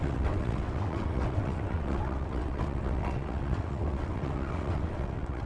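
Coal freight train running across a steel truss railroad bridge: a steady low rumble with faint scattered clicks.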